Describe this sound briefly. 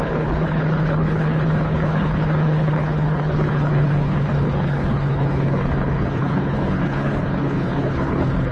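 Sport motorcycle engine running at road speed over a heavy rush of wind.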